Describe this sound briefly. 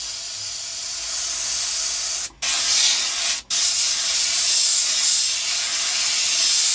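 Airbrush spraying paint onto fabric in a steady hiss of compressed air.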